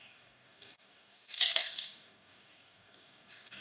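A bite into a crisp apple slice: one short crunch about one and a half seconds in, with a smaller crunch just after.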